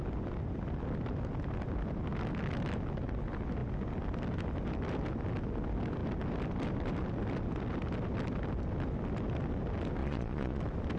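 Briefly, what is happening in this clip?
Loud, steady wind buffeting on the microphone from riding a Vespa VXL 125 scooter at full speed, about 80 to 95 km/h, with the scooter's running underneath it.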